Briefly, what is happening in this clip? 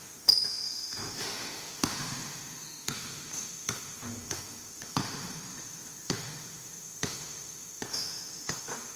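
Basketballs bouncing repeatedly on a gym floor, each thud echoing around the large hall.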